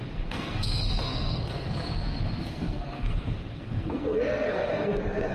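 Badminton rally on a wooden court: a few sharp racket strikes on the shuttlecock and players' shoes on the floor, with a high squeak about half a second in.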